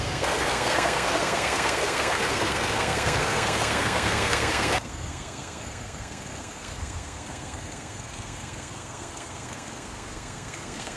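Running stream water for about five seconds, cut off suddenly, then a quieter outdoor background with a thin, steady, high insect trill.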